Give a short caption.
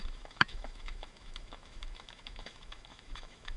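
Horses' hooves striking rocks and gravel at a walk: an uneven run of clicks and knocks.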